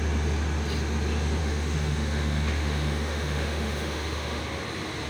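Avadh Assam Express running, heard from inside the moving coach: a steady low hum and rumble.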